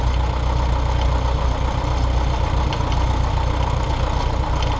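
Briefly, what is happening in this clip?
Piper Cub light aircraft's piston engine and propeller running steadily at taxi power, heard from a camera mounted on the airframe.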